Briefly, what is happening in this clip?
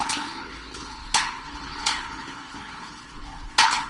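Beyblade Burst tops, including Doomscizor, launched into a plastic sled.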